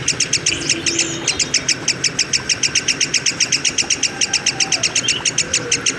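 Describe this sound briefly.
A bird calling a long, fast, even series of short high notes.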